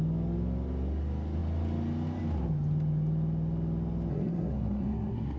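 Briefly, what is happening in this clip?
Chevy Silverado V8 with long-tube headers and a catless Y-pipe, heard from inside the cab, accelerating from a stop.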